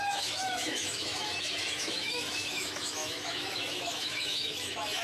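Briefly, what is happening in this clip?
A dense chorus of many caged birds chirping, whistling and calling at once, over a steady low hum.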